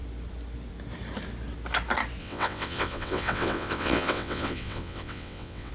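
Small plastic clicks and taps from a rocker power switch and its wires being handled against a robot vacuum's plastic housing, a scatter of them over a couple of seconds with the sharpest click about three and a half seconds in.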